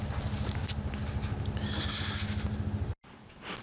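Four-wheeler (ATV) engine idling with a steady low, even putter while warming up, cut off abruptly about three seconds in.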